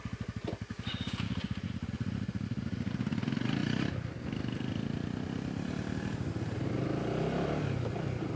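Motorcycle engine running and pulling away, its individual firing pulses plain at first, then building into a louder, steadier note with a brief dip about four seconds in.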